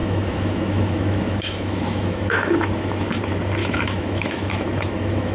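Glass jars and a bowl clinking and knocking as they are handled and set down on a counter: a handful of scattered sharp clicks over a steady low hum.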